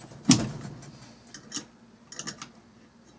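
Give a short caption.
A few rubs and knocks of PVC pipe and a brass three-way valve being handled and pushed into place.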